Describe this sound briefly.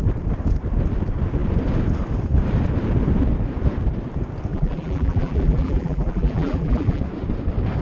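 Wind buffeting the microphone and a mountain bike's tyres and frame rattling over a loose, rocky trail during a fast descent. The noise is heavy and full of small knocks.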